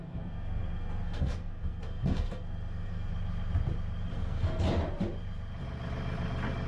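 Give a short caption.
An engine running steadily at idle.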